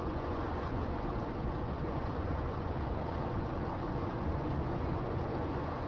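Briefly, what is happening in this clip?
Space Shuttle main engine test firing on a ground test stand.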